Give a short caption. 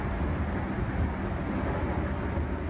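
JR East 211 series electric multiple unit (field-added excitation control) running, heard inside the passenger car: a steady loud rumble of wheels on rail with a constant low hum.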